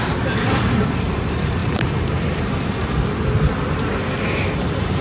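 Honeybees buzzing steadily around an open hive, with one sharp click about one and a half seconds in.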